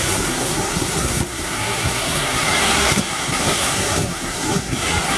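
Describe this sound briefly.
Small sea waves breaking and washing up on a sandy beach, their noise swelling and easing with each wave, with wind buffeting the microphone.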